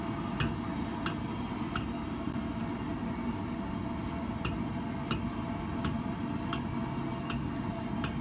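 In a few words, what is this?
ladle and wok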